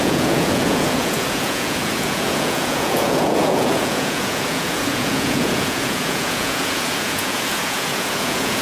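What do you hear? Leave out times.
A summer downpour with a steady hiss of rain and thunder rolling in several times.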